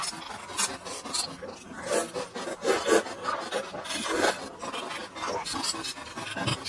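Close-miked wet chewing and lip-smacking of a person eating noodles in soup, in irregular bursts of short smacks and clicks.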